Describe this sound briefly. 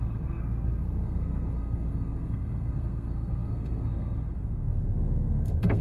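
Clicks and key jingles.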